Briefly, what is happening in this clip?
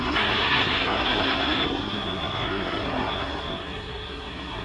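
Jet engines of a twin-engine FedEx widebody freighter climbing out after takeoff.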